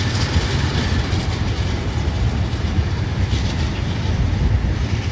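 A low-floor tram running along its tracks at a distance: a steady low rumble, mixed with wind buffeting the microphone.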